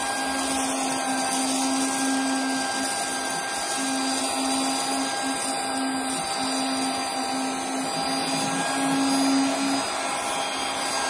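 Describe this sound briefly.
Wrapables cat-shaped cordless mini tabletop vacuum, running on two AA batteries, sucking up diamond painting drills with a steady, loud motor whine.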